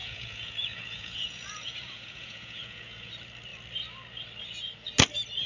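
Many small birds chirping and calling in the background; about five seconds in, one sharp crack of a slingshot shot.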